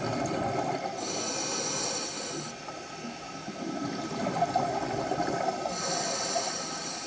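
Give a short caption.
Scuba diver breathing through a regulator, heard underwater.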